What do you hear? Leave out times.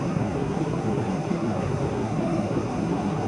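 Steady cabin noise of a Boeing 747-400 in its climb after takeoff: the even rush of its four turbofan engines and the airflow along the fuselage, heard from inside the cabin behind the wing, with no change throughout.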